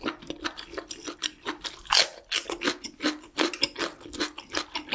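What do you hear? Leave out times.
Close-miked eating of a spicy octopus hot pot with chewy noodles.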